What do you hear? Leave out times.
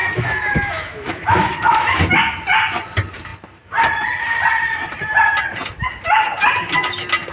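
Chickens clucking and a rooster crowing in repeated runs of calls, with sharp metallic clicks of the cylinder head bolts being worked out by hand.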